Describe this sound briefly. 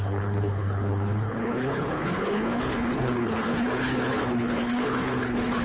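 Rallycross car's engine heard from onboard under hard acceleration, very loud.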